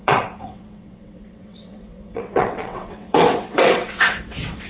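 Kitchen handling noises: one knock, then after a pause a run of clunks and knocks as items are picked up and set down at the sink. A faint steady hum runs underneath.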